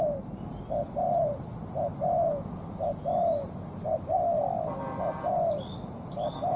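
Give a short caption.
Spotted dove cooing steadily.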